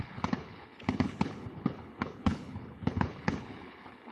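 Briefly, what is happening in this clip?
Aerial firework shells bursting one after another in a rapid barrage: many sharp bangs and crackles close together.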